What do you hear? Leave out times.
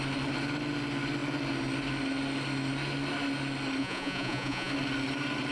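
Six electric motors and propellers of a home-built MikroKopter Hexa hexacopter droning steadily, heard close up from a camera fixed under one of its arms, with wind noise on the microphone.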